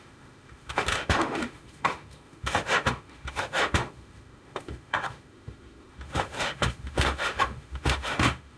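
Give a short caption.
Kitchen knife cutting cooked cow foot and beef into small pieces on a wooden chopping board: irregular slicing strokes and sharp knocks of the blade on the board.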